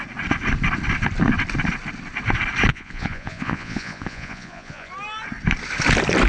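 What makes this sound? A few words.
water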